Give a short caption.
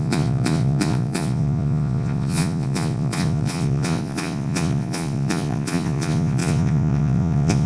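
Diesel engine of a JCB 3DX backhoe loader running steadily under load as it digs wet sand and loads a tractor trolley.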